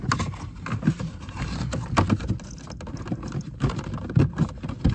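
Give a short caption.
Gloved hands sliding a pleated cabin air filter into its plastic housing and working the housing: irregular scraping and rubbing with light plastic knocks and clicks.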